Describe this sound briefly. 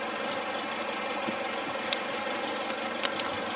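A steady mechanical drone, like an engine running.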